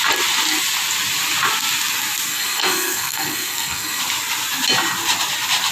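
Hot oil sizzling steadily as battered cauliflower pieces fry, with a few sharp clicks along the way.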